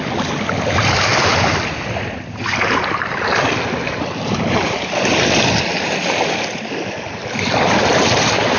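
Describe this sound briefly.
Small waves of a choppy sea washing against the shore.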